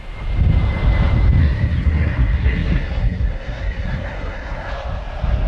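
Airbus A321neo airliner with Pratt & Whitney PW1100G geared turbofans on final approach, flying low and close with landing gear down. Its engines give a steady whine whose pitch slides slowly downward as it passes. Strong wind on the microphone adds a gusty low rumble underneath.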